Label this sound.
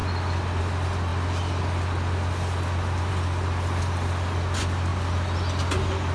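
crane engine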